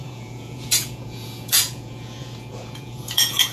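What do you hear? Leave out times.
Metal spoon and fork clinking and scraping against plates in scattered sharp clicks, as food is eaten and scraped from one plate onto another. A steady low hum runs underneath.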